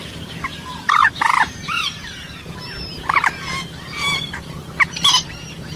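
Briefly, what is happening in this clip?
Common moorhen calling: a string of short, sharp calls at irregular intervals.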